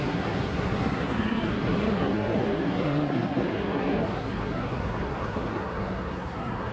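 Steady road traffic noise from a busy city boulevard, cars and buses passing in a constant rush, easing slightly about halfway through.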